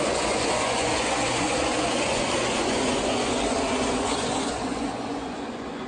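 A pack of NASCAR Xfinity Series stock cars racing past, their V8 engines making a loud, dense, steady roar that gets somewhat quieter about five seconds in.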